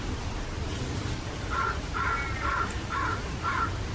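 A crow cawing five times in quick succession, about two caws a second, starting a little before halfway through.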